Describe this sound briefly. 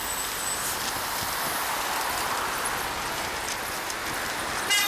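Steady road traffic noise.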